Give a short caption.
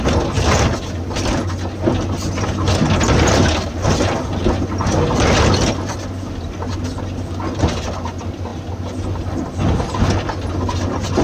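Caterpillar hydraulic excavator's diesel engine running steadily, heard from inside the cab.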